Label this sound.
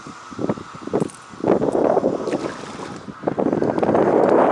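wind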